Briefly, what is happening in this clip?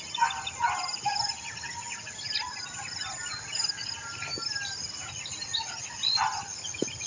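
Outdoor rural ambience of scattered bird calls over a steady high-pitched insect buzz.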